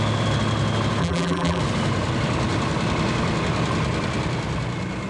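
Modified John Deere super stock pulling tractor engine running steadily at idle while the tractor sits still, with a faint high whine slowly falling in pitch. The sound fades out near the end.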